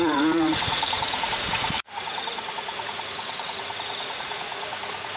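Insects, crickets among them, chirring steadily with a fast, regular pulsing; the chorus starts after a brief dropout about two seconds in. Before that, in the first second, the tail of a person's drawn-out, wavering voiced sound.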